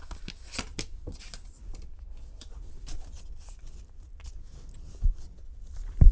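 Tarot cards being handled and shuffled by hand: a run of quick papery flicks and slaps as the cards rub and snap against each other. A single louder, dull thump comes about two-thirds of the way through.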